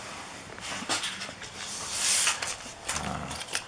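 Handling noise around a rifle scope on a table: a few light clicks about a second in, then a brief rustling hiss a little past the middle.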